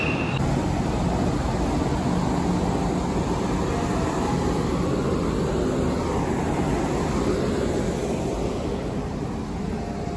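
Steady low rumble of ship's machinery filling a ferry's enclosed steel vehicle deck, with a short high beep near the start.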